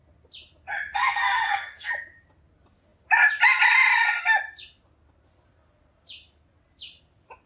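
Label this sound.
rooster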